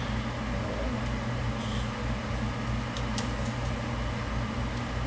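Steady mechanical hum with a strong low drone, as from a running fan or appliance motor, with a few light clinks of a metal spoon in a glass cup about three seconds in.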